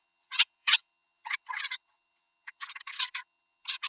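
A man's voice played back several times faster than normal: high-pitched, squeaky and unintelligible, in short chattering spurts with brief gaps between them.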